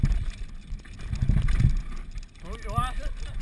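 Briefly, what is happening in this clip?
Downhill mountain bike rattling and thudding at speed over rough dirt trail, with wind rumbling on the camera microphone.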